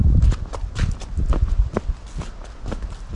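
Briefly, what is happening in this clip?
Footsteps walking along a dry dirt forest path.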